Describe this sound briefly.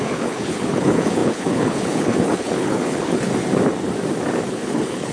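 Passenger speedboat passing close by at speed: its engine running and the water rushing off its hull, with wind buffeting the microphone throughout.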